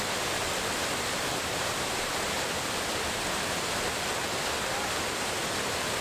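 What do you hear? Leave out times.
Water rushing steadily over the tiered limestone cascades of a waterfall, an even, unbroken sound of falling water.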